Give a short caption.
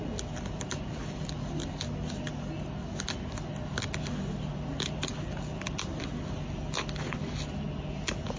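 Stitches snapping one by one as a small metal blade cuts them to unpick a hook-and-loop patch, about a dozen sharp snips at irregular intervals over a steady low hum.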